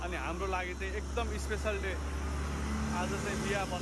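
A large goods truck drives past close by, its engine rumbling low and steady under a man's talking.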